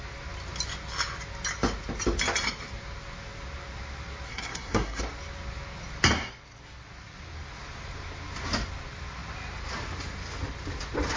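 Metal automatic-transmission internals clinking and knocking as they are handled and set down during disassembly, with one louder knock about six seconds in and a cluster of clinks near the end, over a steady low hum.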